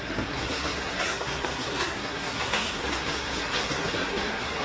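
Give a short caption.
Freight train's open-top hopper cars rolling past close by: a steady rumble of steel wheels on rail, with scattered clacks as the wheels cross rail joints.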